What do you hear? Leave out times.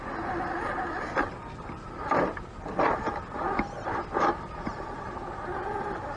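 Electric drive motor and gears of an Axial SCX10 RC rock crawler whining faintly as it crawls over rock, broken by half a dozen sharp knocks and clacks of tyres and chassis against the stone.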